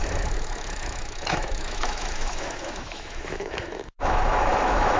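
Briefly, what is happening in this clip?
Road bicycle being ridden.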